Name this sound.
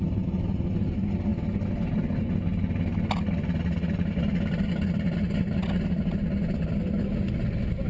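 truck interior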